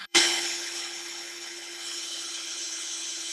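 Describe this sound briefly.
Electric food processor's grating drum running steadily with a motor hum as potatoes are pushed through to be finely grated.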